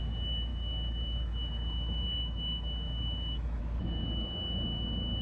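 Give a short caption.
Hydraulic passerelle extending from a motor yacht's stern.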